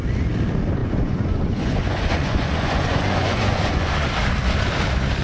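Land Rover Defender pickup's engine running under load as it climbs a muddy track toward the microphone, growing louder and fuller about one and a half seconds in as it draws close and passes. Heavy wind buffeting on the microphone rumbles underneath.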